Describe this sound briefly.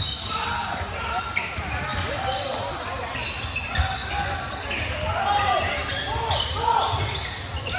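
A basketball bouncing on a hardwood gym floor amid spectators' chatter in a large gym.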